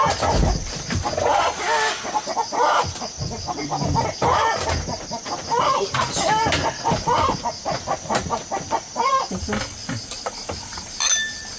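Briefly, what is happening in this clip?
Chickens clucking repeatedly in short calls, over a steady high drone of insects.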